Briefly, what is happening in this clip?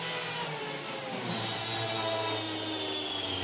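Eibenstock EOF 100 paint-removal tool running steadily with a whine as it strips paint from pine paneling.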